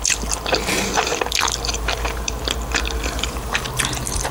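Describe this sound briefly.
Close-miked eating sounds: black bean noodles (jjajangmyeon) being slurped and chewed.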